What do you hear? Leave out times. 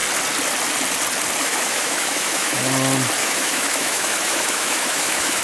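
Water rushing and gurgling as it runs through a gap in the ice along a snowy bank, loud and steady throughout.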